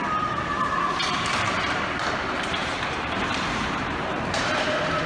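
Ice hockey rink sounds during play: a steady arena din with scattered sharp clacks, typical of sticks and puck, and a faint wavering tone near the start and again near the end.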